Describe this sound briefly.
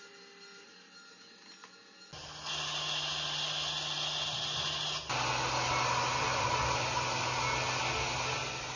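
Small metal lathe running with a steady, fairly quiet whine. After a brief gap it comes back.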